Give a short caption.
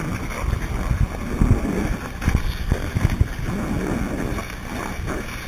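Steady scraping rush of sliding downhill over groomed, hard-packed snow, heard through the camera.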